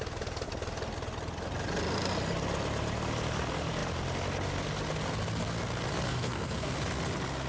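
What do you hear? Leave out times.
Gipsy Major four-cylinder inverted inline engine of a DH-83 Fox Moth biplane, heard from its open cockpit.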